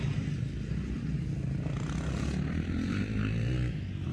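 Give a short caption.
Motocross dirt bike engines on the track, revving up and down as the riders go through the gears and over the jumps.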